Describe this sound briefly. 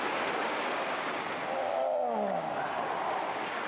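Steady rush of surf and wind noise.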